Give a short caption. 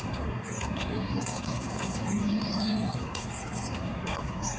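Spade cutting into lawn turf and lifting sods.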